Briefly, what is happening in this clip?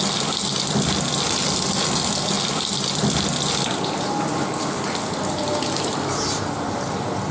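Water running from a tap and splashing onto a tiled floor.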